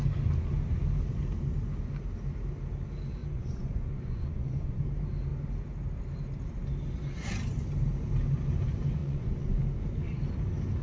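Car driving on a narrow paved road, heard from inside the cabin: a steady low rumble of engine and tyre noise. A single brief sharp click comes about seven and a half seconds in.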